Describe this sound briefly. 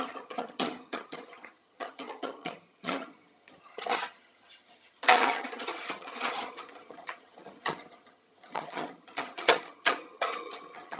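Clicks, knocks and rattles of green coffee beans and metal parts as the Behmor roaster's wire mesh drum is loaded with beans and fitted, with the chaff tray, into the roaster.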